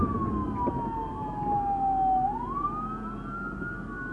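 Police siren on wail, its pitch falling slowly for about two and a half seconds and then rising again near the end. Underneath it there is a steady low rumble from the car driving across rough grass.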